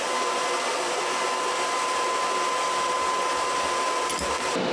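Steady fan-like blowing hiss with a faint steady whine, typical of shop machinery such as a welding machine's cooling fan. A light click sounds near the end.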